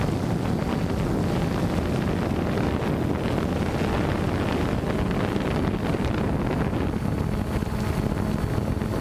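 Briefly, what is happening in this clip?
Quadcopter drone's electric motors and propellers buzzing steadily, heard from the drone itself, with the pitch shifting now and then.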